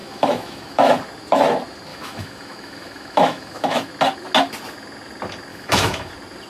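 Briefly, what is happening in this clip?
Irregular rustles, scrapes and dull knocks of chopped green fodder being scooped with a plastic scoop and dropped by the handful into a large metal pot, about a dozen short sounds in uneven bursts.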